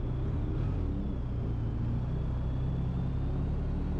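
2019 BMW R1250RT's boxer-twin engine running steadily at low revs while the bike rolls slowly, heard from the rider's seat.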